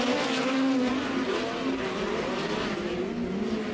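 A field of midget race cars' four-cylinder engines running hard on a dirt oval, their notes rising and falling as the cars pass and lift for the turns. They are loudest in the first second, then settle a little lower.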